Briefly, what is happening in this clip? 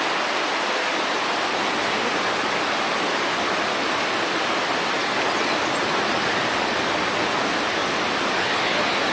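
Steady rushing of flowing water, like a nearby stream.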